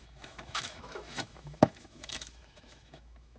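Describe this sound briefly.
Hobby knife slicing the tape seal on a cardboard toy box: faint scraping cuts and light handling of the packaging.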